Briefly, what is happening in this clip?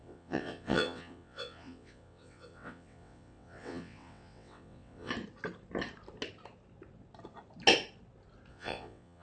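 Metal knife and fork clinking and scraping on a plate in irregular sharp clicks, with chewing in between.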